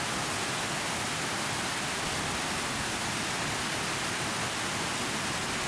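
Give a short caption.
Steady, loud rushing noise: an even hiss with no rhythm or pitch, like rushing water or static, with two faint ticks late on.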